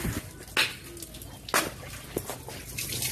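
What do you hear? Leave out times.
Water trickling and splashing while a scalded pig carcass is washed and gutted on a wet table.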